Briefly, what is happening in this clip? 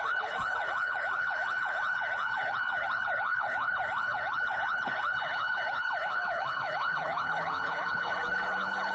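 Several emergency-vehicle sirens wailing at once: many overlapping sweeps falling in pitch, layered over a steady high tone, loud and unbroken.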